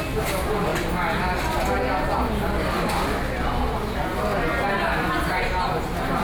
Taipei Chang Gung Memorial Hospital, Taipei City - in the hospital
Taipei City, Taiwan, 29 October 2012, 15:34